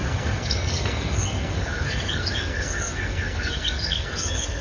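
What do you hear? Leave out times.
Several wild birds chirping and calling over one another.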